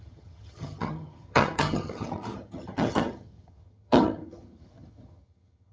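A few sharp knocks and clatters of a hand tool against the bathtub, each with a short ring; the loudest come a little over half a second in and about three and a half seconds in.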